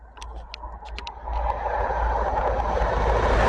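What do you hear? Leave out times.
CrossCountry HST passing through at speed.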